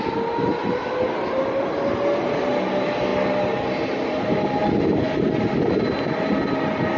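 Electric rack-railway train's motors whining with a slowly rising pitch as it gathers speed, under gusts of wind buffeting the microphone.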